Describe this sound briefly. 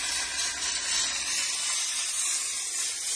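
Abrasive blasting with copper slag grit.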